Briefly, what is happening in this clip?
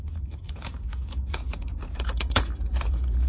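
Small hard-plastic toy parts handled and clicked together as a miniature toy blender's lid is fitted on: irregular light clicks and taps.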